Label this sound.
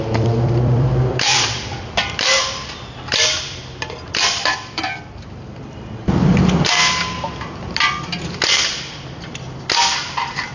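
air rifle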